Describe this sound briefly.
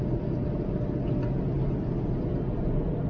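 Automatic car-wash air blower rushing over the car, heard from inside the cabin as a steady low rush.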